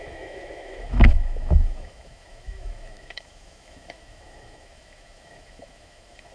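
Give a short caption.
A GoPro in its waterproof housing plunging into seawater.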